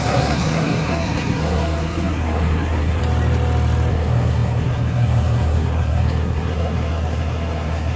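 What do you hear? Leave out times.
Massey Ferguson 245 DI tractor's three-cylinder diesel engine running steadily under load while pulling a cultivator.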